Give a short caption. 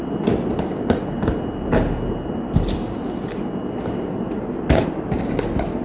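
Small cardboard blind boxes being handled and set down on a hard tabletop: several light taps and knocks.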